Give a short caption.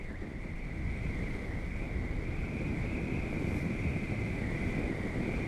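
Yamaha FZS V3 motorcycle riding at a steady speed, with heavy wind rushing over the microphone as a low rumble and a steady high whine running over it.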